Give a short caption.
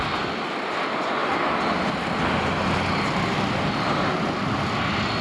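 Twin CFM56-5B turbofan engines of an Airbus A319-111 at takeoff thrust: a loud, steady jet engine noise with a faint thin high whine over it, as the airliner takes off and climbs away.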